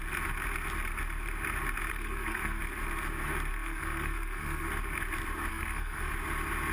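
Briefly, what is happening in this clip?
Light single-engine aircraft's piston engine and propeller running steadily, heard from inside the cockpit.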